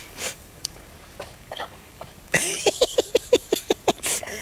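A person coughing in a rapid fit from about two and a half seconds in, short repeated coughs about four or five a second, set off by the spice in the dish. Before that, faint scraping of a spatula stirring in a frying pan.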